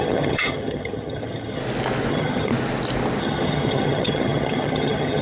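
Close-up wet mouth sounds of eating barbecue ribs: biting meat off the bone and chewing, with a sharp smack about two-thirds of half a second in and a few softer smacks later, over a steady low hum.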